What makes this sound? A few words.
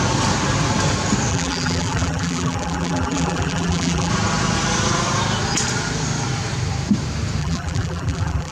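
ambience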